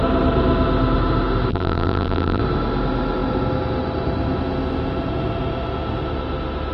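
Crystal singing bowls sounding several steady ringing tones at once, as a sound-healing soundscape, slowly fading.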